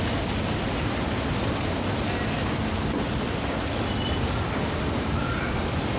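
Steady wind blowing, an even rushing hiss, with a few faint brief whistles over it.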